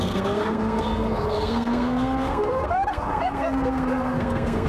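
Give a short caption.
Electric indoor go-karts racing around the track, their motor whine rising and falling as they speed up and slow down through the corners.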